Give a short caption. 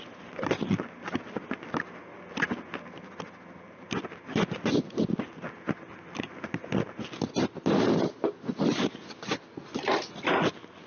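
Handling noise from the recording device as it is carried and moved about: irregular knocks, clicks and rubbing.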